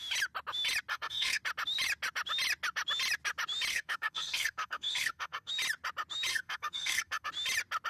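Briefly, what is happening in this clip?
Grey francolin calling.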